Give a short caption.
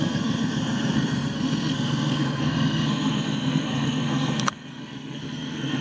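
Norfolk Southern diesel-electric locomotives passing at the head of a freight train, their engines running with a steady low drone.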